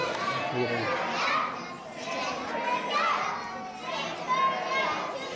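A group of young children's high voices talking and calling out over one another.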